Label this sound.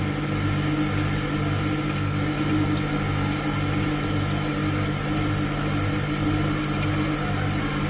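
refrigerator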